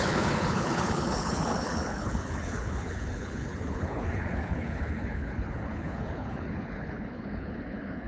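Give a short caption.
A Bombardier CRJ-700 regional jet's rear-mounted turbofans on landing approach, passing low overhead.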